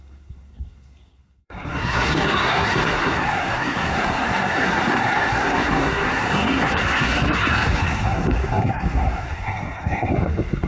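JR Sobu Main Line train running through a level crossing, starting loud and suddenly about a second in, with wheels clacking over the rail joints. Toward the end the crossing's warning bell rings about twice a second and stops shortly before the end, a sign that the train has cleared and the barriers are lifting.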